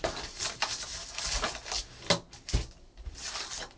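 Foil-wrapped trading card packs rustling and crinkling as they are pulled out of a cardboard hobby box and stacked on a table, with a couple of sharp taps a little past two seconds in as packs are set down.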